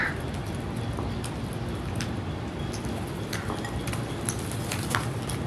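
House crow giving one short, harsh caw just after the start, then scattered sharp clicks and taps of crows' beaks pecking at grain, over a steady low background rumble.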